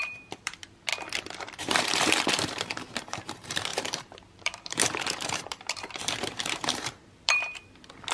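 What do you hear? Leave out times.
A clear plastic bag crinkling in bursts as a hand rummages through dried soapnut (reetha) shells, with light clicks of the brittle shells being dropped one by one into a glass bowl.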